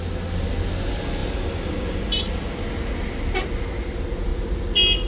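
Excavator's diesel engine running steadily under short horn toots, two of them in quick succession near the end.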